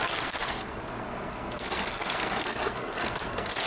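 Plastic zip-top freezer bag crinkling as gloved hands work skirt steak into it, in several bursts with a short lull about half a second in and a louder burst near the end.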